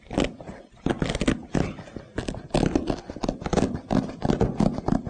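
Old hook-and-loop (Velcro) strips being pulled apart between a leather seat cover and the seat foam: a run of short, irregular ripping crackles, several a second.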